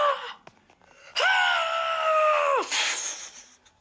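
A child's high-pitched scream, held at one pitch, ends about half a second in; a second long scream follows from about a second and a half to near three seconds and drops in pitch as it ends, then a short breathy burst.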